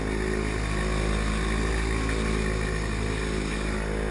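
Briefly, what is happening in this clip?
Villiers two-stroke engine of a Pengor Penguin amphibious ATV running steadily as the machine moves through the water, with water splashing against its hull.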